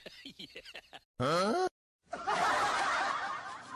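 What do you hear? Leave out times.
Snickering laughter in quick rhythmic bursts, broken off by a short loud rising cry.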